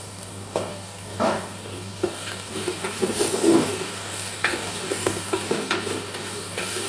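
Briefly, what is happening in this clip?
Sliced portobello mushrooms sizzling gently as they are added to a stainless steel stockpot of onions sweating over medium-low heat.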